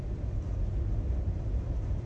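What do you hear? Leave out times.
Wind buffeting the camera's microphone.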